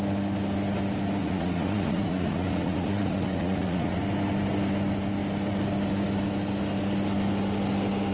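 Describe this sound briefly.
Propeller aircraft's engine heard from inside the cabin: a steady drone with a constant low hum that holds the same pitch throughout.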